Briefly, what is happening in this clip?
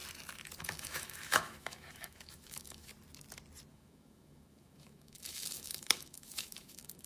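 Soft air-dry clay being pulled apart, stretched and squeezed by hand, giving a run of small crackles, pops and tearing sounds with a few sharper snaps.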